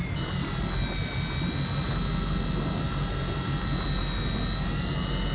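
Electric deep-drop fishing reel's motor whining steadily as it winds in line from a hooked fish, over a heavy low rumble of wind and boat noise.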